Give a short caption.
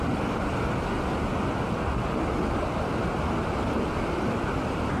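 Swollen, muddy mountain river rushing loudly over rocks and a small cascade, a steady, unbroken wash of water noise.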